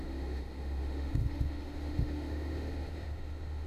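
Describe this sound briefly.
ATV quad engine running under way, its pitch shifting several times as the throttle is opened and eased, with irregular low thumps throughout.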